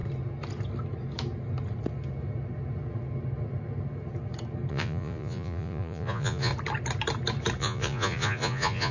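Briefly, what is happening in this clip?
Wooden chopsticks beating raw eggs in a small stainless steel saucepan.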